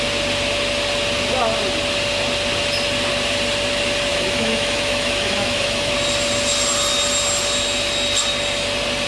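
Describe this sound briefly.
Sliding-table table saw running with a steady whine.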